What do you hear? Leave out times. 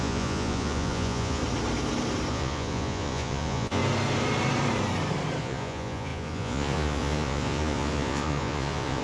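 MSRTC Shivshahi bus running, its engine a steady low drone that shifts in pitch.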